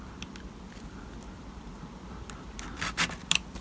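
Craft knife blade cutting into a Wills plastic cobblestone sheet to cut out a single cobble: faint, with a few small clicks mostly in the second half.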